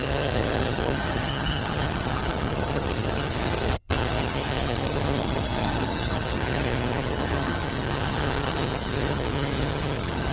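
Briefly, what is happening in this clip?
Wind rushing over a GoPro's microphone at road speed, with a KTM RC's single-cylinder engine running underneath, its pitch slowly rising and falling.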